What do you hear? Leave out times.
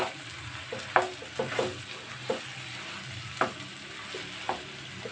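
Spatula stirring and mixing mashed boiled potatoes into frying onions in a wok: a steady sizzle with irregular knocks and scrapes of the spatula against the pan.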